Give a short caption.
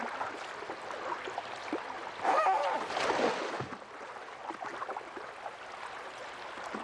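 River water splashing and churning as Asian elephants bathe and wade.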